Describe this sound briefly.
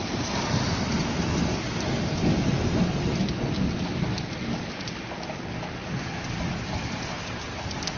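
Steady rain during a thunderstorm.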